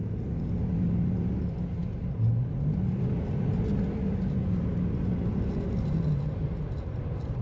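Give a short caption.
Ford F-350's gasoline V8 and road noise heard from inside the cab while driving. The engine note rises and shifts as the truck accelerates.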